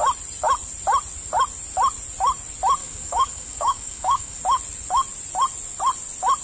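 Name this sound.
waterhen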